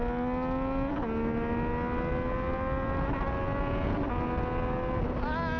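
Yamaha FZ-09's inline three-cylinder engine pulling under acceleration at highway speed. Its pitch climbs, drops at an upshift about a second in, then rises slowly again, and near the end it wavers and falls briefly before steadying. Steady wind rush runs underneath.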